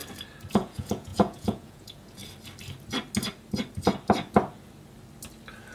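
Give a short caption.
Kitchen knife chopping hatahata (sandfish) on a plastic cutting board.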